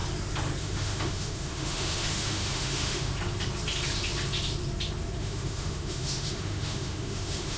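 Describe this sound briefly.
Water running steadily in a bathroom.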